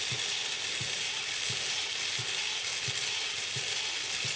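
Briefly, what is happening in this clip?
Small electric motor and gearbox working a doll's cam-driven crawling legs.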